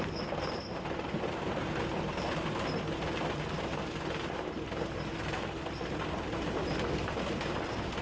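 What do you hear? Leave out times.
Portable rock crushing plant running, with a steady loud mechanical din and a continuous clatter of stone passing through the feeder, crusher and conveyors.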